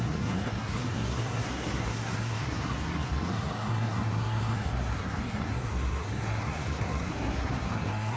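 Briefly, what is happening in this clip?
Steady rushing hiss of gasoline being pumped through a gas-pump nozzle into a car's fuel tank.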